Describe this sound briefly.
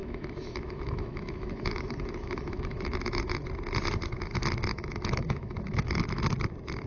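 Steady rumble of a bicycle rolling fast, with frequent small rattles and clicks throughout.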